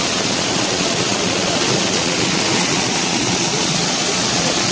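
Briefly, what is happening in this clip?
Waterfall and the rocky river below it rushing: a loud, steady wash of falling and tumbling water.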